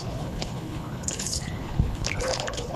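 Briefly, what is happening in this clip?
Shallow floodwater lapping and trickling, with scattered small drips and splashes.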